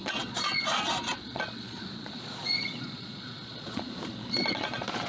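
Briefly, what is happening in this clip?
Metal cook pot, lid and clip-on windshield clinking and knocking as they are set on an Optimus Crux gas canister stove.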